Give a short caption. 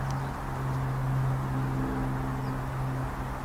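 Steady low drone of distant highway traffic from Interstate 80.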